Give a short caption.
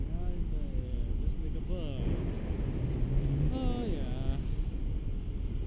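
Wind rushing over the camera microphone of a tandem paraglider in flight.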